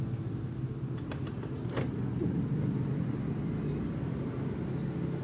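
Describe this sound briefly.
Steady low background rumble, with a few sharp light clicks of metal lathe parts being handled and fitted together.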